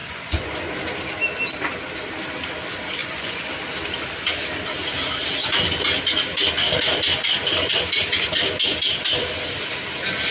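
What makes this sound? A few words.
wok stir-frying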